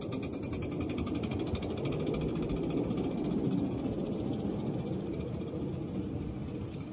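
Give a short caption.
5-inch-gauge live steam tank engine and its coaches running on a backyard track.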